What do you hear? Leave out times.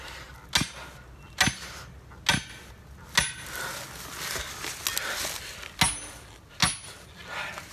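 Hammer blows on the top of a steel T-post, driving it into rocky ground.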